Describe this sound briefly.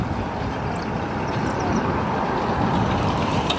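Steady low rumble of wind buffeting the microphone outdoors.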